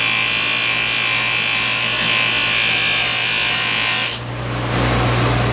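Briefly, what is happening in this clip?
Electric shop power tools running with a steady motor hum.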